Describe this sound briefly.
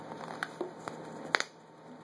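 Handling noise.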